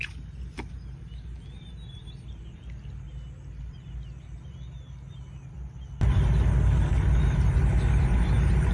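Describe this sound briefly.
Small birds chirping over a low, steady rumble, with a few light knocks.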